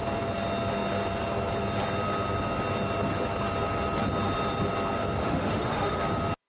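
UH-1Y Venom helicopter running on the ground, heard from inside its open cabin: a steady rush of engine and rotor noise with a constant turbine whine. It cuts off abruptly near the end.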